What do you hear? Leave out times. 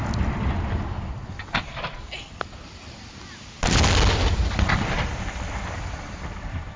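Aerial firework shells bursting.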